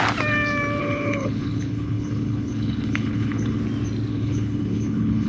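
A cat meowing once, a single level call about a second long starting about half a second in, preceded by a couple of short taps or rustles.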